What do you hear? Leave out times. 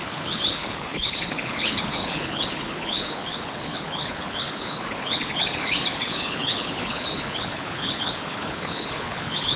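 Steady rush of a small waterfall and stream, with birds chirping over it in a quick phrase repeated over and over.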